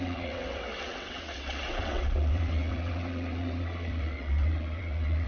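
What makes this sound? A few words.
heavy machinery engine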